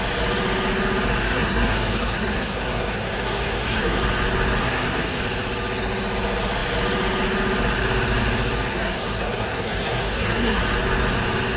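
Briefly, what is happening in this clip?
Steady running of heavy diesel engines from the locomotives pushing a rotary snowplow, a constant hum with a low rumble.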